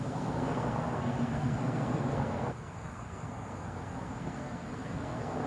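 Steady outdoor background rush with a faint low hum, opening with a sharp click. The noise drops abruptly about two and a half seconds in and then slowly builds again.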